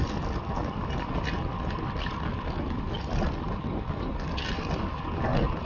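Wind rushing over the microphone of a camera mounted on a moving road bike, with tyre hum on asphalt and a couple of brief louder bumps.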